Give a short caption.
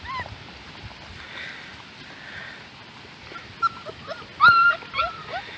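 Young Great Pyredogue puppies whining and yipping in short, high, rising-and-falling cries.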